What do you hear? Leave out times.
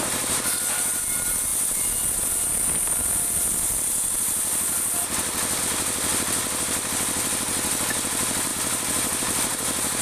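Band sawmill running continuously as its blade cuts dry teak lengthwise into 2 cm boards: a loud, steady machine noise with a strong high hiss.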